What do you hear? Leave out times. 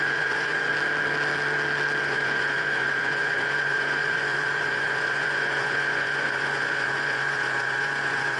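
Motorcycle engine running at a steady highway cruise, picked up through a camera mounted on the bike's frame, over wind and road noise. Its pitch eases down slightly over the stretch.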